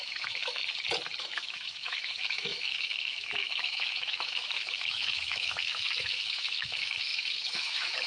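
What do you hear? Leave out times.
Breaded chicken pieces sizzling in hot oil in a frying pan.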